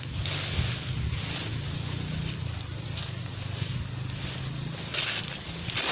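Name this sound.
dry leaves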